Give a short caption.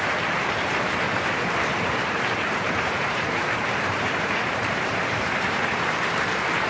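Opera-house audience applauding steadily, easing off slightly over time.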